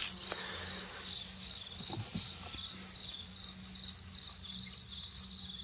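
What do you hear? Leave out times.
Insects chirping in a continuous, fast-pulsing high trill, faint.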